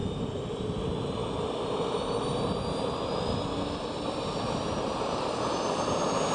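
Small turbojet engine of a subscale research aircraft spooling up: a high whine rising slowly and steadily in pitch over a steady rushing jet noise.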